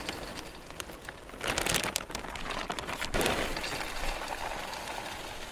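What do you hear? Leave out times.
Small brown clay granules poured from a plastic bag into a pot, pattering and rattling onto soil and onto each other, with the bag crinkling.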